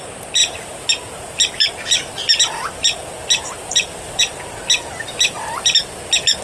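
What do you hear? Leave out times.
Blacksmith lapwing giving its sharp, metallic 'tink' call.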